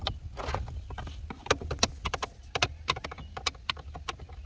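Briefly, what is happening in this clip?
Irregular sharp clicks and scrapes of a screwdriver working screws out of the plastic steering column cover, over a low steady hum.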